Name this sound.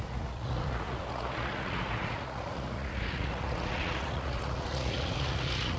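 propeller airplane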